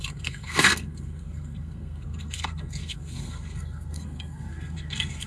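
Steady low hum of a car cabin, with rustling, scraping and clicking as paper and a small cardboard candy box are handled; one louder rustle about half a second in.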